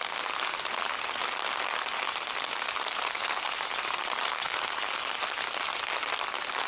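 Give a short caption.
Steady rain falling, a dense crackle of many small drops striking surfaces, even throughout.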